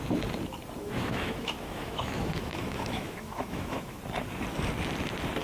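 A person chewing a mouthful of rice and boiled quail eggs, close to the microphone, with irregular short mouth clicks.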